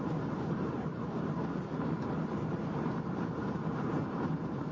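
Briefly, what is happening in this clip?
Police siren heard from inside a cruiser at high speed: steady road and engine noise throughout.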